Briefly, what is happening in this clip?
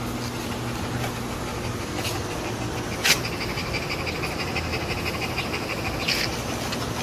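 German shepherd mix panting with its tongue out.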